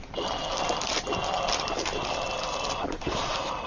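A person taking a drink: faint liquid sounds with a few soft clicks.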